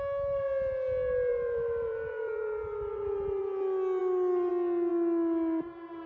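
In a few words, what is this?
warning siren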